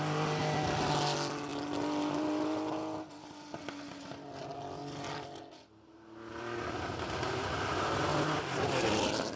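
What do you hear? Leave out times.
Porsche 911 2.3 ST's air-cooled flat-six racing engine at full throttle, revving up through the gears with short drops in pitch at each shift.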